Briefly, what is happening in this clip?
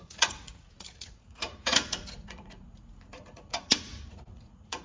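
Irregular metallic clicks and scrapes of a hand tool and a steel spring against the parking brake shoes and backing plate of a 2015 Ram 1500's rear brake, as a shoe spring is pried loose. Two clicks stand out louder than the rest.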